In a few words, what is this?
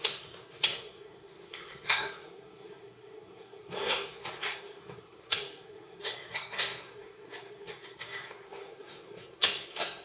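dog claws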